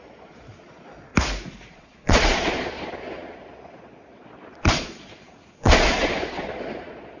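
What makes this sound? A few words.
roman candle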